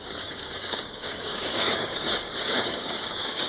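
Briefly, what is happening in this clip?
Wort boiling in a large aluminium brew kettle over a gas burner.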